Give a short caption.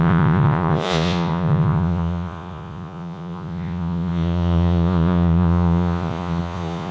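A BMW E9x M3's V8 revs up as it pulls away.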